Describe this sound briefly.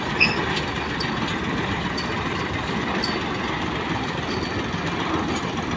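Small engine of a homemade tractor-based crop-sprayer rig running steadily as the machine drives along.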